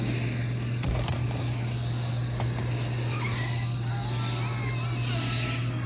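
Plastic toys being handled: two sharp clicks about half a second in, over a steady low hum.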